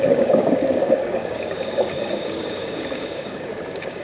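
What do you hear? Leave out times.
Underwater bubbling from scuba divers' regulators.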